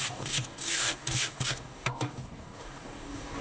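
Steel brick trowel scraping through freshly mixed sand-and-cement mortar in a turning cement mixer drum, about five rough strokes in quick succession followed by a sharp click, as the trowel tests whether the mortar has reached the right consistency. The mixer's low running rumble continues underneath.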